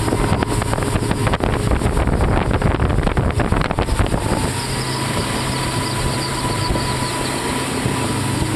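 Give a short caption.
Twin Honda 200 hp four-stroke V6 outboards running steadily at cruising speed, a low hum under a loud rush of wind and water.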